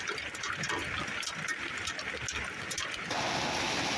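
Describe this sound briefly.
Hailstorm with heavy rain.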